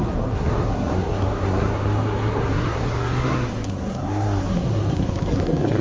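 Motor vehicle engine running steadily, a low drone under a noisy rumble; the higher noise thins about three seconds in.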